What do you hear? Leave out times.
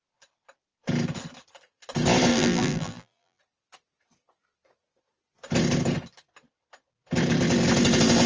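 Huter two-stroke petrol chainsaw being pull-started: three short pulls of the freshly repaired recoil starter.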